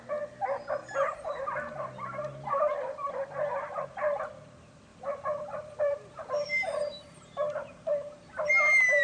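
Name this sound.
dog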